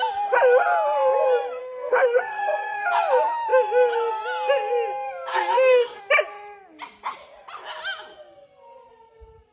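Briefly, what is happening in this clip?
Several dogs howling together: long, wavering howls at different pitches overlapping one another, broken by short yelps and barks.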